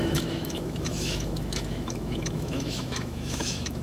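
Mouth and chewing sounds of someone eating a spoonful of potato salad, with a few faint clicks near the start, over a steady low hum inside the car.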